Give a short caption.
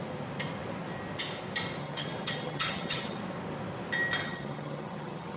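Metal spatulas scraping and tapping on the steel cold plate of an ice cream roll pan.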